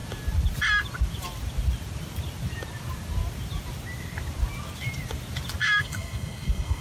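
Wild chicken (junglefowl) giving two short, loud calls about five seconds apart, with faint whistled bird calls between.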